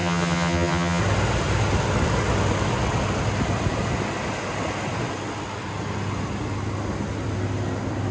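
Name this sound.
truck engine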